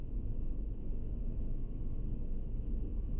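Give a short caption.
Steady low rumble of road and traffic noise in a road tunnel, heard from inside a car moving slowly in traffic.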